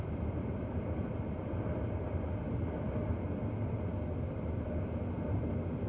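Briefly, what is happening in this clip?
Steady road and engine noise inside a moving car's cabin.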